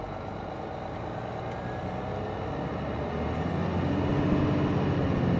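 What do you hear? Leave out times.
Detroit Diesel Series 60 engine of a 2002 MCI D4000 coach, heard from on board, running steadily.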